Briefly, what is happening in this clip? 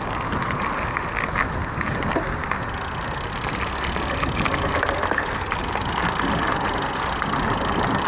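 Mountain bike rolling along a dirt singletrail.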